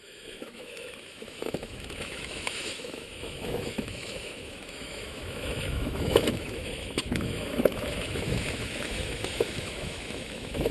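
Sherco enduro motorcycle riding over leaf-covered forest ground, a low rumble that builds through the first half, with a few sharp knocks from the bike over bumps, the loudest about six seconds in.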